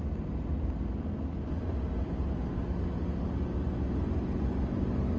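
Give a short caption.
2001 Duramax LB7 6.6-litre V8 turbodiesel pulling under load, heard from inside the cab, with a steady low rumble.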